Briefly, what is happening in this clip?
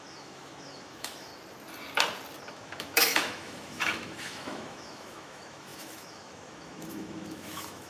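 Sheets of cardboard being handled and shifted on a tiled floor, with a few sharp knocks and clatters as pieces and a metal ruler are moved and set down.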